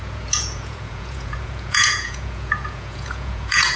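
A metal spoon clinking against a glass dish three times, roughly a second and a half apart, each strike ringing briefly, as raw chicken pieces are stirred in a marinade. A low steady hum runs underneath.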